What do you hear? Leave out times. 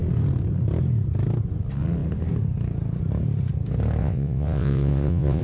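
Off-road motorcycle engine running and revving up and down as the bike is ridden, with frequent clattering and scraping knocks throughout.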